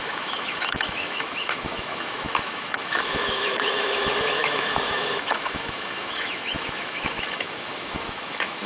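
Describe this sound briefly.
Leopard tugging and tearing at an impala carcass wedged in a tree fork.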